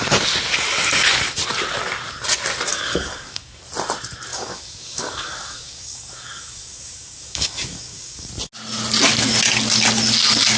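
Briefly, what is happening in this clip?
Deployed car side-airbag fabric being handled and rustled, with scattered small clicks.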